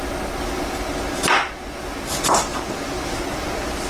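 Two sharp knocks of a knife against a chopping board, about a second apart, as ginger is being skinned.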